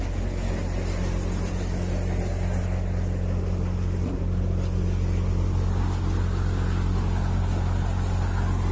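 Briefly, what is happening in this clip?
Four-fan cutter, a thresher-type farm machine, running with its engine at a steady deep drone.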